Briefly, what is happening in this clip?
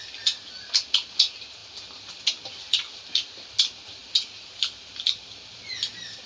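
Close-up eating sounds of rice and curry eaten by hand.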